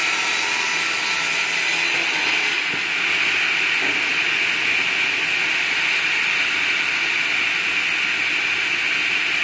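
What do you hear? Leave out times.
Large circular saw blade of a sliding-table log sawmill running steadily and ripping through a log fed on a hand-pushed carriage. It makes a continuous high-pitched sawing noise.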